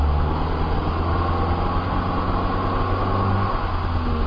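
The dashcam vehicle's engine running at low speed, a steady low drone heard from inside the cab, with tyre and road noise from the wet road.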